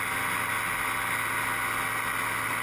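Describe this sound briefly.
Paramotor engine and propeller running steadily in flight, its note shifting a few times as the throttle is eased and opened.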